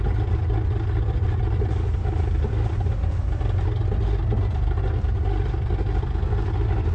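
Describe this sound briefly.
Single piston engine and propeller of a Cessna 182S SkyLane running steadily, heard as a dense low drone.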